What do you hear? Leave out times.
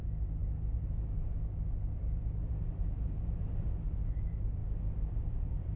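Volvo FH 460 truck heard from inside the cab while cruising: its 13-litre straight-six diesel drones steadily under road and tyre noise.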